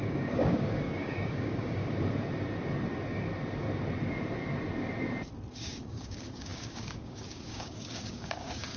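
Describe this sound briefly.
Running noise of a Tokaido Shinkansen bullet train heard in the vestibule between cars.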